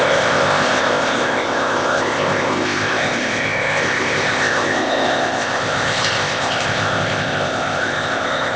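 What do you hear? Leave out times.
1980 Johnson 15 hp two-stroke twin outboard running on a test run.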